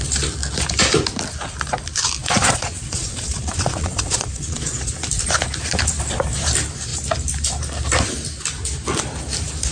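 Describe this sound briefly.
Plastic packaging crinkling and tearing, with many irregular small clicks, as a new GoPro camera is worked free of its packaging by hand.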